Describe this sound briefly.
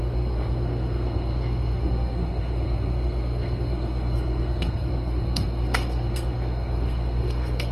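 Scattered light clicks and taps from a kitten's paws and claws on a tile floor and a plastic litter box as it pounces after a laser dot.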